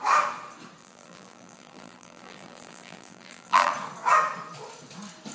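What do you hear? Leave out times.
Small dogs barking and yipping in scattered bursts while they play chase.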